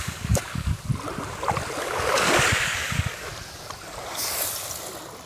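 Small waves washing over a coral-rubble shore, swelling about two and a half seconds in, with a few sharp taps as a chunk of coral cracks open a sea urchin's shell.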